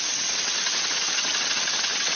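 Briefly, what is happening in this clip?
Compressed air hissing steadily from a blow gun into a small homemade copper-pipe engine that is run on air in place of steam.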